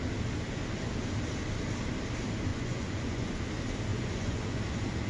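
Steady rushing hum of a running fan, unchanging throughout.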